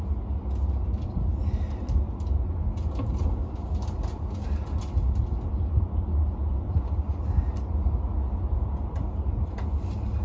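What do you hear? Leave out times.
Wind buffeting the microphone.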